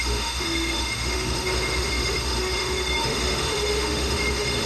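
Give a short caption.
Brake lathe turning a brake disc, its cutting tool shaving the spinning metal with a steady high whine over a low motor hum. The disc is being resurfaced because heat from braking has warped it.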